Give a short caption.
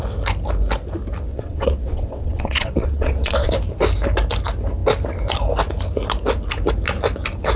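Close-miked chewing of mouthfuls of braised pork belly and rice: a steady run of small wet clicks and soft crunches as the food is bitten and chewed.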